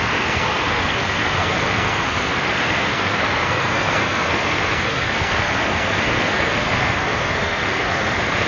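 Water pouring over a concrete weir spillway: a loud, steady rush without a break.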